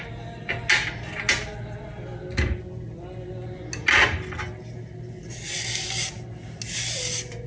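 Utensils clicking down on a tray a few times, the sharpest about three and a half seconds in, then a vegetable peeler scraping along a white asparagus spear in three short strokes.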